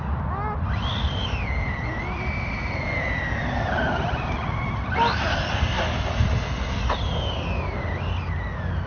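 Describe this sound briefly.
JLB Racing Bison RC truck driving on asphalt: its motor whine rises and falls in pitch over and over as it speeds up and slows down.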